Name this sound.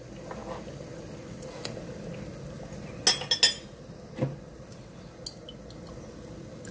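water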